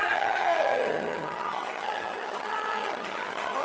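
A ring announcer speaking into a microphone, his words drawn out long, one sliding down in pitch about a second in, over steady crowd noise.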